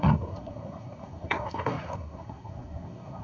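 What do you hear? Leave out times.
Mutton karahi simmering in a steel pot, a steady low bubbling.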